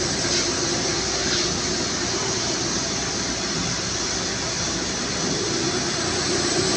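Steady, even rushing noise with a faint low hum: the background noise of a mechanical plant room.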